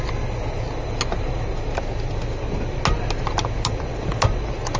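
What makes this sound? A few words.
car horn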